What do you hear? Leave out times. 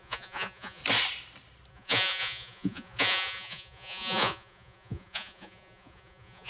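Staple gun firing staples through an Intello Plus airtight membrane into timber studs, sharp clacks at irregular intervals, mixed with the crinkling and rustling of the membrane sheet as it is lifted and smoothed against the wall.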